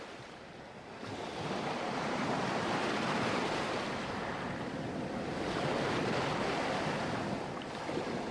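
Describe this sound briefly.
Ocean waves washing.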